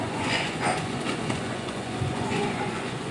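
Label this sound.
grilling meat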